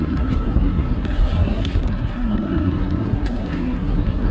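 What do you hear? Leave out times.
Wind buffeting the microphone of a camera on a moving bicycle: a steady low rumble, with a faint steady whine and a few light clicks.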